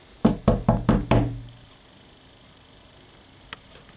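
Five quick knocks in a row, about four a second, with a low ringing that dies away half a second after the last one.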